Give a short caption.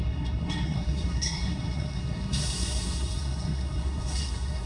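Norfolk Southern freight locomotive's air horn sounding for a grade crossing.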